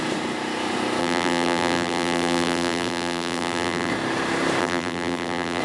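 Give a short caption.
A motor vehicle's engine running steadily as it moves slowly, its pitch rising and falling gently with the revs.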